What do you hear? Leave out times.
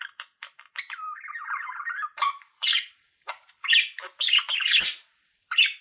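Budgerigars chattering: a dense, continuous run of short chirps and sharp squawks, with softer warbling chatter between them.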